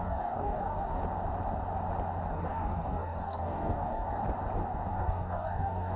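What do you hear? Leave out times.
Lexus IS F's 5.0-litre V8 through an X-Force cat-back exhaust with stock headers, heard right at the tailpipes while cruising at a steady speed: an even low exhaust note under steady road noise.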